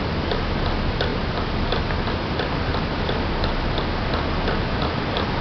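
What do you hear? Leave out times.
Pendulum clock ticking.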